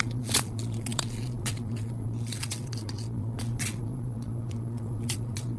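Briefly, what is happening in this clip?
Crinkling and clicking of a strip of sealed plastic bags of square resin diamonds being handled and slid along. The sharp clicks come scattered.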